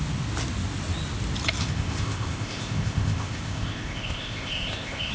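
A wood fire burns in a small can hobo stove fed through its side hole, making a low rumble with a few sharp crackles. Near the end a bird calls three short notes.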